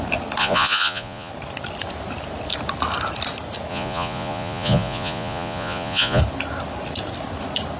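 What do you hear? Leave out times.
Close-miked eating of spiced crab claws: chewing and biting into the meat.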